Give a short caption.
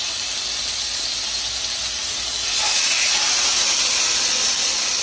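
Marinated elk steaks sizzling in a hot frying pan.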